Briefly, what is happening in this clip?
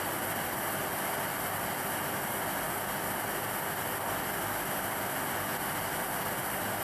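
Steady hiss of studio room tone and recording noise.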